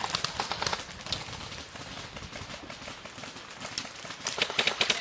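Airsoft replica M4 rifles firing full-auto: a fast rattle of rapid shots at the start, scattered quieter shots in the middle, and another rapid burst about four seconds in.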